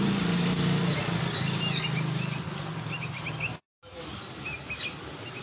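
Caged songbirds chirping in many short, high calls, over a steady engine drone that fades out about three seconds in. All sound cuts out for a moment around three and a half seconds in.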